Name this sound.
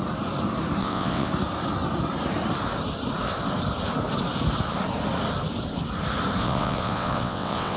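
roofing torch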